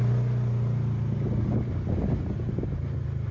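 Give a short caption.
Side-by-side UTV engine running steadily as the vehicle drives, a low hum heard from the seat.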